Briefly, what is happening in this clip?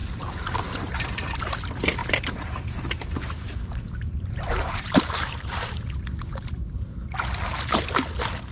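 Water splashing and sloshing around a small fishing boat over a steady low rumble.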